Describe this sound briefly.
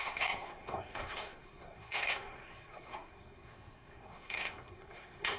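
Hand mixing masala-coated taro pieces in a stainless steel plate.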